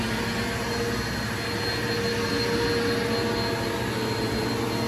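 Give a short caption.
Upright bagless vacuum cleaner running steadily over a carpet rug, its motor hum dipping briefly in pitch a few times.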